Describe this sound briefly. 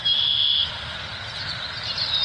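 Birds chirping outdoors.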